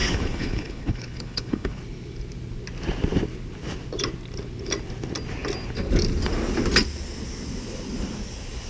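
Light, irregular metal clicks and clinks of hand tools on mounting bolts, with rustling, as a grille guard is bolted to a pickup's frame from underneath.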